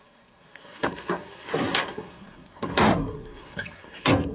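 Clunks and thuds of a pickup truck's door and body being worked: several knocks, the loudest about three seconds in with a short metallic ring after it, and another thud near the end.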